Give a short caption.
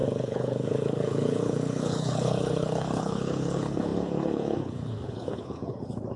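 A motor vehicle's engine running close by in the street, steady and loud.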